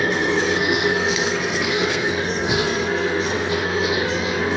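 Outdoor garden ambience: a steady low hum with a steady higher tone, and faint, scattered short high chirps.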